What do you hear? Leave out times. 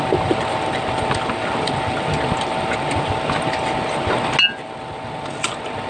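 Close-up eating of ripe mango dipped in a ceramic bowl.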